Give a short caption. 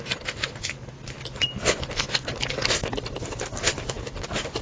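Close-miked ASMR eating sounds: continuous wet chewing with lip smacks and sharp mouth clicks, as spicy curry, rice and fried noodles are eaten.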